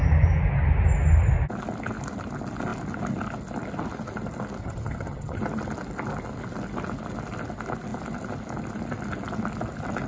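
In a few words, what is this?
simmering pot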